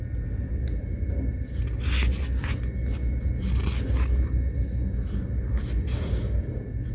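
Paper pages of a thick sticker book being turned by hand: a series of short, soft swishes of paper sliding against paper, starting about one and a half seconds in.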